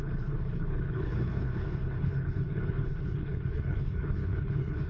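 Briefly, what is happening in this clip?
Motorcycle engine running on the road.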